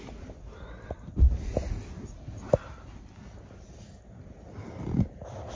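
A person moving about inside a van in the dark: a few short knocks and camera-handling bumps, with faint breathing in between.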